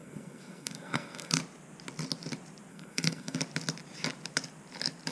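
Fillet knife cutting into a whitefish along the backbone: faint scattered scrapes and crackles as the blade works through the scales and flesh, coming thicker for a second or so past the middle.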